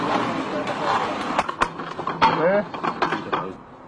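Steel linkage of an orange manhole-frame repair rig working: a mechanical rumble, then a run of sharp metallic clicks and knocks in the middle, dying away near the end.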